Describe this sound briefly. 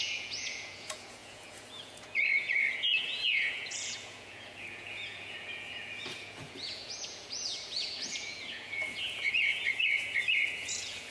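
A songbird singing.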